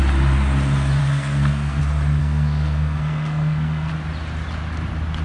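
A motor vehicle's engine running with a steady low hum that slowly fades.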